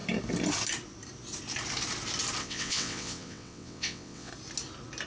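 Hinged metal hand-held lime squeezer being worked to press a lime: scattered sharp metallic clicks and clacks, with a soft hiss about one and a half to two and a half seconds in.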